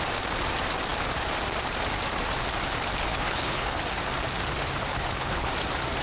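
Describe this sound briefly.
Steady rain falling on a surface, an even hiss.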